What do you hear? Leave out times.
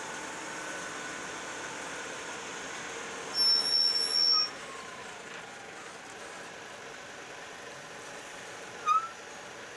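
Heavy Hino crane trucks passing slowly in a line, their diesel engines running steadily.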